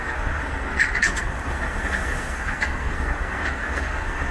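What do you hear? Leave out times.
Wind buffeting an outdoor microphone over the open sea: a steady, loud rumbling hiss, with scattered faint ticks and clicks.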